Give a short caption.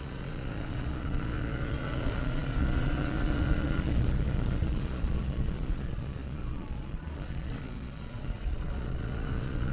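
Sport motorcycle engine accelerating hard.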